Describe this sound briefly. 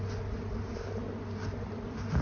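A honeybee swarm in flight overhead: the steady buzzing of thousands of bees, with brief louder buzzes now and then. The sound is the colony swarming, the queen and part of the bees leaving the hive for a new home.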